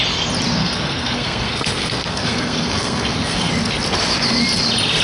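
Outdoor ambience with small birds chirping and twittering, including a short trill near the end, and a few faint clicks about one and a half seconds in.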